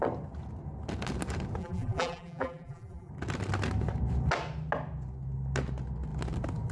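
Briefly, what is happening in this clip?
A deck of tarot cards being shuffled and handled, with four pairs of sharp snaps.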